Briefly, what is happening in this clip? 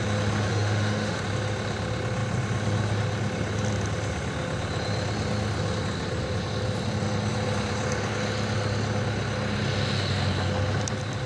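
Heavy diesel engine of a John Deere four-wheel-drive tractor towing a pull-type earth scraper, running with a steady low drone.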